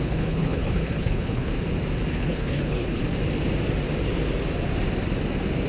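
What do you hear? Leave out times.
Go-kart engine heard from on board the kart.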